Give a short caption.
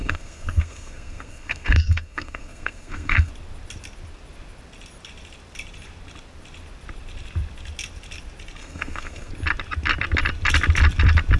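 A player's footsteps and rattling gear while moving on gravel and dirt.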